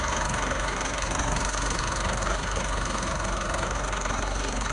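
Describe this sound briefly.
New Holland TS100 tractor's diesel engine idling steadily, growing a little louder in the later part.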